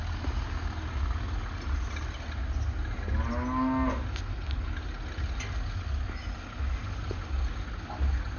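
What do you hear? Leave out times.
Steady low rumble of wind and handling on a phone's microphone as it is carried while walking.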